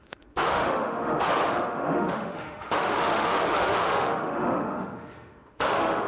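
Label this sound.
gunshot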